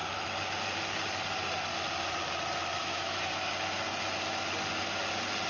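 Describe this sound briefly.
Farm tractor's engine running steadily under load while it pulls an FAE CH-45 rotary strip tiller through sugarcane-field soil, with the engine note wavering slightly.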